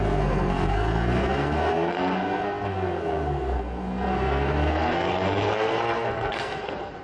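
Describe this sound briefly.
The 2018 Honda Civic Type R's turbocharged 2.0-litre four-cylinder, breathing through an aftermarket PRL downpipe and front pipe, is run hard on a chassis dyno during a power pull, its note rising and falling several times.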